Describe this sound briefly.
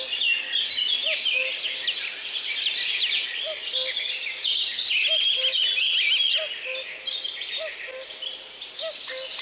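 Chorus of many songbirds chirping and singing busily.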